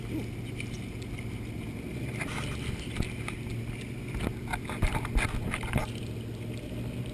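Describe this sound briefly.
Motorboat engine running at low speed with a steady low hum.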